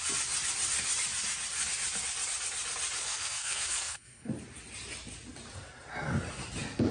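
Hand sanding with 320-grit sandpaper on the painted lip of an aluminium wheel rim: steady back-and-forth rubbing to level the high spots of paint filling the curb-rash grooves. The rubbing stops abruptly about four seconds in, followed by a few brief knocks, the sharpest near the end.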